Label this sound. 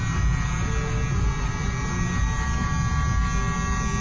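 hair clippers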